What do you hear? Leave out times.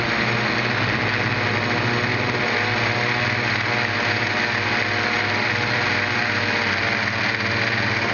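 Electric motors and propellers of a Y6 coaxial multirotor (six motors on three arms) buzzing loudly in flight, heard from a GoPro hard-mounted to the frame.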